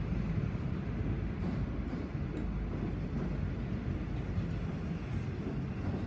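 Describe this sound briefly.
V/Line passenger train carriages rolling past at low speed as the train pulls out, a steady rumble of wheels on rail.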